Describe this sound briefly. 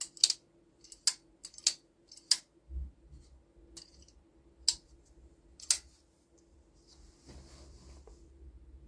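Kizer Begleiter XL button-lock folding knife being worked open and shut by hand.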